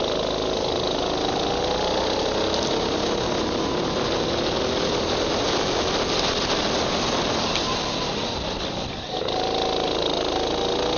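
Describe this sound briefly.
Go-kart engine heard from the driver's seat, revs climbing and falling away lap after lap as the kart speeds up on the straights and slows for corners.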